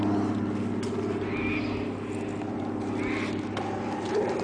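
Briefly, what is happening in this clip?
Honeybees buzzing steadily around an old hive as it is being worked, a droning hum with a few faint clicks over it.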